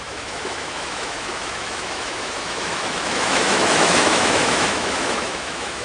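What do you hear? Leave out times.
Ocean waves breaking on a beach.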